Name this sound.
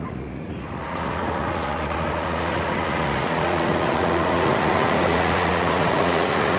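truck engine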